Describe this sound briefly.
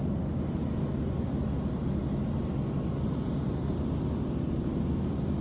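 Helicopter in flight, its engine and rotor running steadily: a constant low hum under an even rushing noise.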